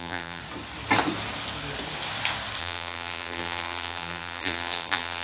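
Pork leg pieces sizzling as they are stir-fried in a wok in caramelised sugar sauce, with a spatula scraping and knocking against the wok several times.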